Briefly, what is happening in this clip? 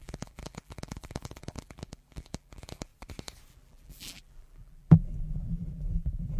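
Fingernails tapping quickly on a small flat magnet held close to the microphone.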